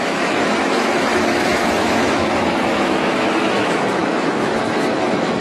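Bandolero race car engines heard from a distance as a steady wash of noise with a faint hum, no single car standing out.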